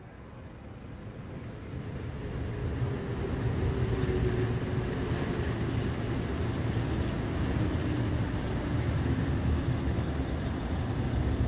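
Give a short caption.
Busan Metro Line 1 thyristor-chopper subway train entering the station.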